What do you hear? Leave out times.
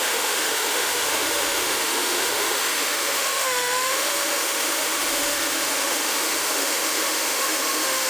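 Cordless electric chainsaw running .404 chain on a 36-inch bar, cutting through a big log with a steady motor whine and chain noise.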